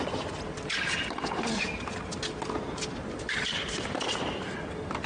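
Tennis rackets striking the ball back and forth in a baseline rally, a series of sharp pops a second or so apart, faint and heard from courtside.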